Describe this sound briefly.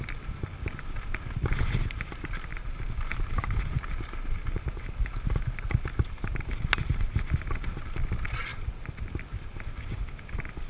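Mountain bike rolling fast over a dirt singletrack.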